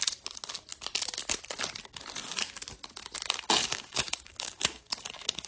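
Foil wrapper of a Topps baseball card pack being torn open and peeled back by hand, crinkling and crackling irregularly.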